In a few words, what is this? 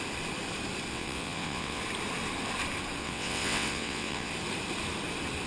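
river rapids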